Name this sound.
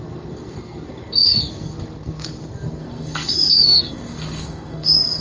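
bird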